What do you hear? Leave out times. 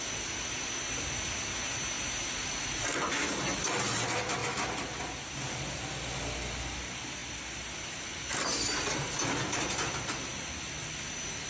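Artichoke peeling machine running with a steady hum and a thin high whine.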